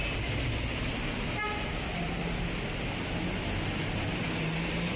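Steady city street traffic noise with engines humming, and one short car horn toot about one and a half seconds in.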